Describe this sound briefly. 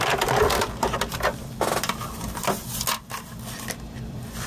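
Cuttlebug die-cutting and embossing machine being hand-cranked.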